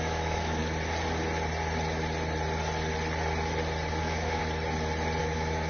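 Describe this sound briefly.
Small boat motor running steadily at a constant low speed, a continuous even hum.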